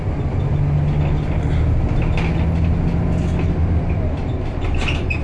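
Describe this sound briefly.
Scania L94UA bus heard from inside while under way: a steady low engine drone with whines that rise in pitch as it pulls away and changes gear.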